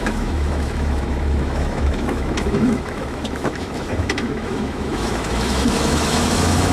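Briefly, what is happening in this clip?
Off-road 4x4's engine running at low speed on a rough trail, its low rumble rising and falling with the throttle, with scattered sharp knocks and rattles as the vehicle bumps over the ground.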